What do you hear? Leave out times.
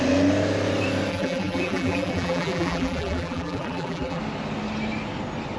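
Heavy diesel truck engines running.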